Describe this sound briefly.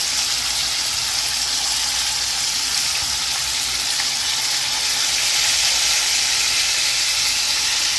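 Slices of steak sizzling steadily in hot fat in a frying pan, put back on the heat to cook on from medium toward medium well.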